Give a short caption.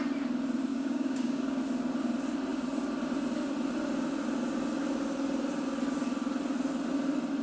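A loud, steady low drone, like a running motor, with a faint mutter of voices.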